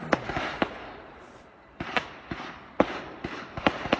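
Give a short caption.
Aerial fireworks going off in a dense barrage.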